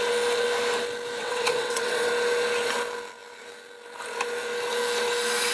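Wen benchtop drill press running with a steady hum as a 3/16-inch bit drills a pinhole through a knife's handle block and into its steel tang. The sound drops for about a second a little past three seconds in, then comes back.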